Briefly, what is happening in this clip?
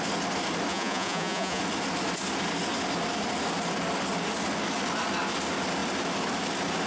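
Loud, steady mechanical drone with a faint hum running under it and no letup.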